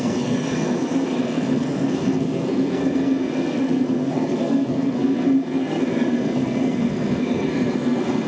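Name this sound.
train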